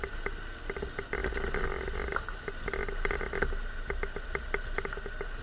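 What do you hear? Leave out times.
Muffled ride noise from a Honda NC750X parallel-twin motorcycle on a rough gravel lane: a low engine rumble under constant rattling and clicking as the bike and its camera mount jolt over the surface.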